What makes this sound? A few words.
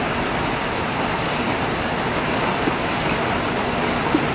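background noise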